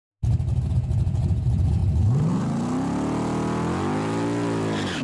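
A car engine idling, then, about two seconds in, revving up and easing back down before cutting off suddenly.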